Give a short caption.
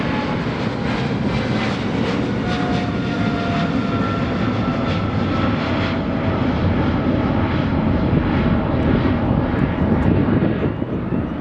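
Boeing 777 freighter's twin GE90 turbofans at take-off thrust as it climbs out: a loud, steady jet noise with a whining tone that slowly falls in pitch as the aircraft passes and draws away.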